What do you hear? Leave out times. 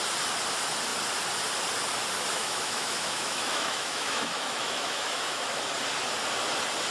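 Steady rushing, churning water with no breaks, swelling slightly now and then.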